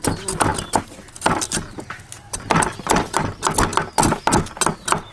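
Cleaver chopping ginger on a thick round wooden chopping block: quick, irregular knocks of the blade on the wood, several a second.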